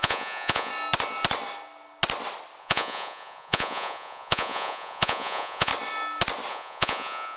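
About thirteen shots from a Glock 19X 9mm pistol, rapid at first, about two a second, then slowing to roughly one every three quarters of a second. Steel targets clang and ring after many of the shots, marking hits.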